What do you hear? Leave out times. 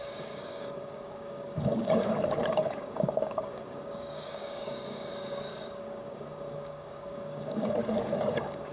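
Scuba diver breathing through a regulator underwater.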